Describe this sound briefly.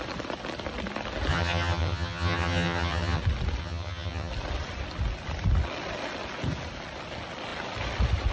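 Steady rain falling, heard as a soft, even hiss, with occasional low bumps on the microphone.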